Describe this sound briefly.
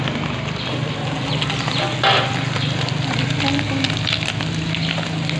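Sliced shallots, garlic and red chilli sizzling as they fry in oil in a wok.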